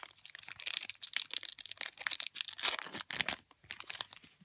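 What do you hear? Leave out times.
Pokémon trading-card booster pack's foil wrapper being handled and torn open by hand, with a dense, irregular crinkling and crackling that goes on almost without a break.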